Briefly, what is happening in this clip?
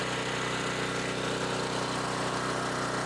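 A 5,600-watt portable generator's Briggs & Stratton engine running steadily with its fuel valve shut, burning the fuel out of the carburettor to clear the jets and passages.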